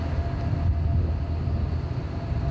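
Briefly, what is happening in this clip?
Tour boat's engine running steadily under way: a low throbbing drone with a steady whine over it.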